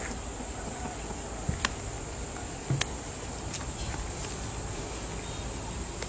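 Insects droning steadily at a high pitch, with a few scattered clicks and soft knocks about one and two and a half seconds in.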